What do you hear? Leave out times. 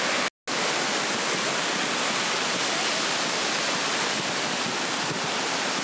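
Steady rush of a swollen, muddy river in flood, an even, unbroken torrent noise.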